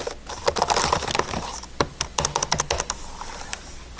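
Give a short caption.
Fingers typing quickly on a Dell Precision 3480 laptop keyboard.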